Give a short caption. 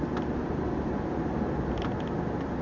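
Steady in-cabin road and engine noise from a car driving along.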